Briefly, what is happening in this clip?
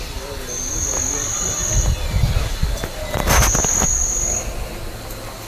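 An insect calling in regular pulses.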